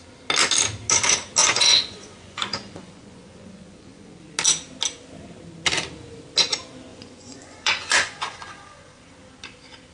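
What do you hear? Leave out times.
Small plastic toy dishes and utensils clicking and clattering as they are picked up and set down on a table.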